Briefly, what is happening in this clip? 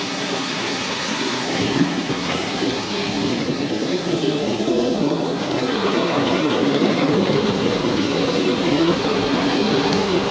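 Ocean surf breaking and washing up a sandy beach, a steady rush that swells louder in slow surges as waves come in.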